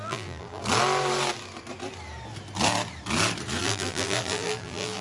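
Monster truck engine revving in repeated bursts, its pitch rising and falling, over a steady low engine hum, with the loudest bursts about half a second in and around two and a half seconds in.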